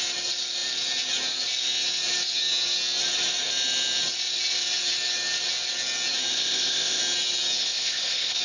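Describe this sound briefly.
Scroll saw running, its thin blade stroking up and down as it cuts a curved shape out of half-inch birch plywood with a steady buzzing saw noise.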